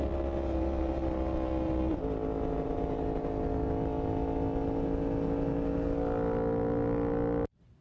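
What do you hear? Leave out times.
Sport motorcycle engine under way.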